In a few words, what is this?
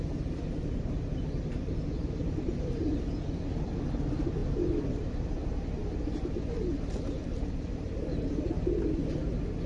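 pigeon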